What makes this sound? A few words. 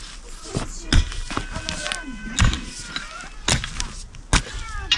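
shovel digging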